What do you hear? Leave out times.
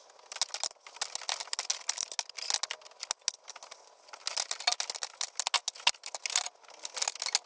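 Old roof slates being stripped off a barn roof, clinking and clattering in irregular bursts of sharp clicks.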